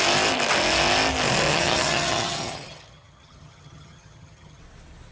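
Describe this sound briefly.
Dodge Charger doing a burnout: the engine revs up and down over the noise of a spinning tire.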